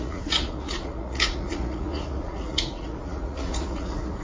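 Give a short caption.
Crisp bites and chewing of raw cucumber.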